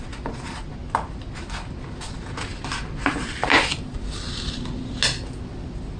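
Paper planner stickers being peeled off a page and pressed back down by hand: soft paper rustling with a few sharp clicks of fingers and nails on the page, the loudest about two thirds through.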